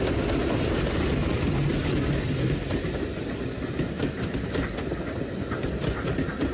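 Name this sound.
steam train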